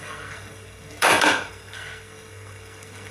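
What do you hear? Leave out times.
Steel spoons and a perforated ladle scooping cooked rice from a steel colander into a nonstick kadai. Several short clinks and knocks of metal on metal are scattered throughout.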